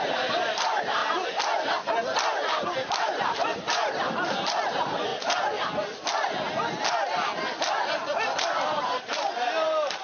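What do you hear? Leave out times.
A large crowd of men shouting together in matam.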